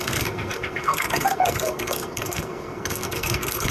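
Fingers typing on a Royal Kludge compact mechanical keyboard: faint runs of quick key clicks with short pauses between them.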